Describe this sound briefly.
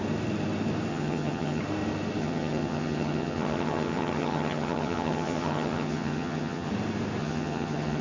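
Steady kitchen noise with light clinks.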